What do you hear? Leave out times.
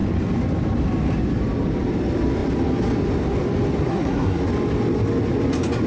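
Old streetcar running on street track, heard from inside the driver's cab: a steady low rumble of wheels and running gear.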